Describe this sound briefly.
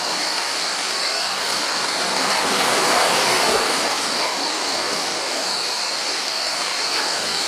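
Sea waves washing in over rocks.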